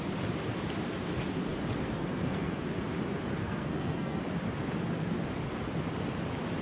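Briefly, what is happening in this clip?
Flash-flood water rushing down a rocky desert gully.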